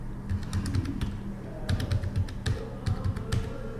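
Computer keyboard typing: a quick, irregular run of about ten key clicks as a string of digits is entered. A steady low hum sits underneath.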